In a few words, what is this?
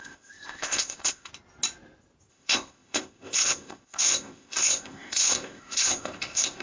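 ratchet wrench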